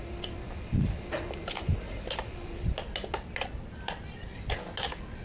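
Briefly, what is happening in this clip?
A spoon clicking and scraping irregularly against a stainless steel bowl as chicken wings are stirred in sauce.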